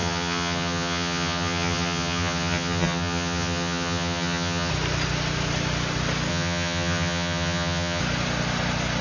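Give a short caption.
Engine-driven sawmill running steadily, its engine drone under the noise of the saw working a log.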